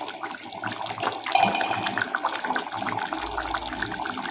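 Thin chicken curry boiling in a clay pot, with faint, irregular bubbling and popping.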